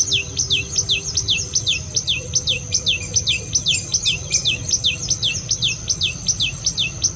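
Common tailorbird singing: one sharp note repeated about three times a second, each sliding down in pitch.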